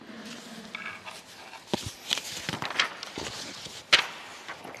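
Sheets of paper rustling and light knocks at a lectern, close to its microphone, as pages are arranged, with one sharper knock about four seconds in.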